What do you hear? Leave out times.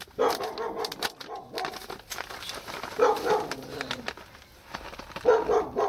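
A dog barking in three runs of several short barks.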